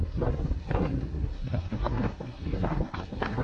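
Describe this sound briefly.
Heavy wind buffeting the microphone in uneven gusts, over the rush of water pouring down a rock slab into a pool.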